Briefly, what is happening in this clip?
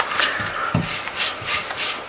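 Paintbrush bristles swishing over a wooden board as a coat of finish is brushed on, in a run of short, irregular strokes.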